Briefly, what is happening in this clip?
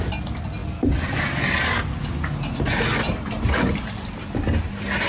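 A long-handled shovel scraping and scooping wet cow manure off a barn floor: an irregular run of scrapes and knocks.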